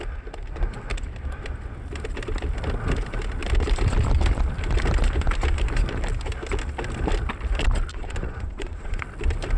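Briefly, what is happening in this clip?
Mountain bike riding fast down a rough dirt trail: tyres rolling and crunching over dirt and scattered wood debris, with the bike rattling and a string of sharp knocks as it hits bumps; one knock late on is the loudest.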